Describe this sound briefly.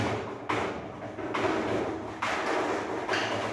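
Stick percussion on black plastic barrels and a metal trash can, played by a group.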